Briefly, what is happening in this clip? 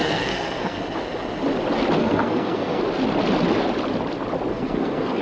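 Choppy sea water rushing and splashing around wooden open whaleboats being rowed, with wind.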